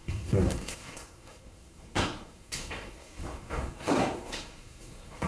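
Handling noise from painted panels being moved and set down: about half a dozen separate knocks and bumps with some rubbing between them, the loudest about half a second in and about four seconds in.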